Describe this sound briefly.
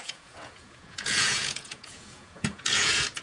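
Paper and card stock handled on a tabletop: a few light taps early on.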